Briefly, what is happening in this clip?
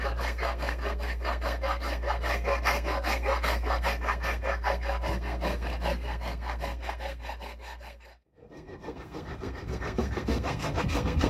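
Hand rasp filing a new wooden axe handle in quick, even back-and-forth strokes, thinning and shaping the wood where it meets the axe head.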